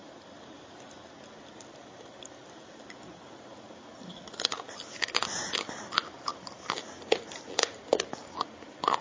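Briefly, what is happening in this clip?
Close-miked eating: crisp bites and crunchy chewing of a dry, crunchy snack.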